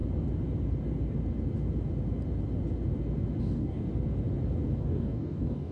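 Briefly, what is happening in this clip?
Steady cabin noise of an airliner in flight, a deep unbroken rumble of jet engines and rushing air.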